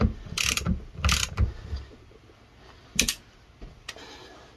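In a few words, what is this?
ratchet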